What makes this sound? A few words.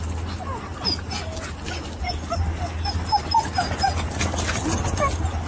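dog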